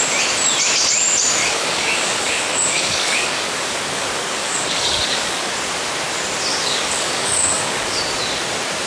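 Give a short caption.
House sparrows chirping faintly: short high chirps come and go over a steady outdoor hiss.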